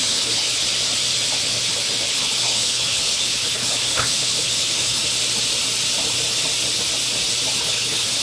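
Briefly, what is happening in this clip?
Steady sizzling hiss of butter heating in a hot frying pan, with a few faint clicks.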